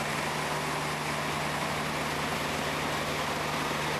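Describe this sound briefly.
Heavy-haulage trucks' diesel engines working hard under load, hauling an oversize float up a hill.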